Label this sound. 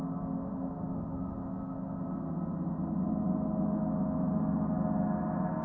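gong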